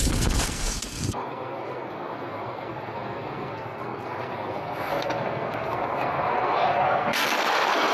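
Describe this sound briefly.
Car collision.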